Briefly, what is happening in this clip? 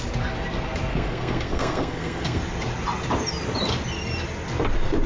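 A glass sliding balcony door being pulled open.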